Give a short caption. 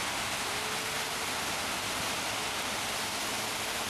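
Heavy rain and rushing floodwater making a steady, even hiss.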